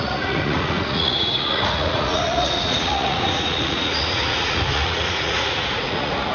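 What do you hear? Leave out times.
Echoing game sound of indoor box lacrosse: players' shouts, high squeaks of shoes on the arena floor, and knocks of sticks and ball, all in a steady mix.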